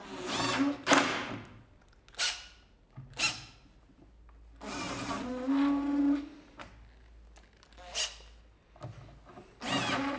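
Cordless drill-driver driving wood screws through countersunk pilot holes into a glued crosspiece, in several short bursts that end in brief blips as each screw seats. The screws stand in for clamps, pulling the glued joint tight.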